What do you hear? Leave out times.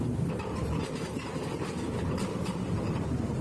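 Hydraulic breaker on a Cat excavator hammering steadily into a concrete wharf slab, a rapid unbroken pounding over the running excavator engine.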